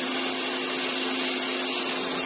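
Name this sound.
CNC router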